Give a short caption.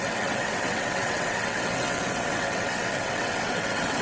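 Remington D3190 ionic hair dryer (2200 W) running.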